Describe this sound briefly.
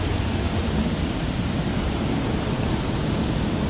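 Soybeans pouring from a gravity wagon's chute onto a grain pit grate: a steady rushing hiss with a low machine rumble underneath.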